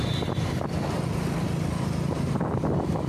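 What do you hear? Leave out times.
Motorcycle engine running steadily while riding, with road and wind noise, and short horn beeps sounding several times through the ride.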